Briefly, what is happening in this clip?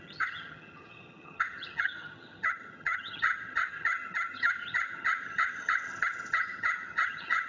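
Wild turkeys calling.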